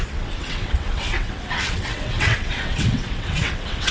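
Gusty wind rumbling on the microphone, with a string of short, sharp sounds over it, roughly two a second.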